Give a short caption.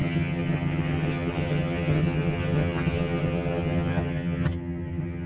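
Bus engine heard from inside the cab, running under load with its pitch climbing as it revs and dropping back several times.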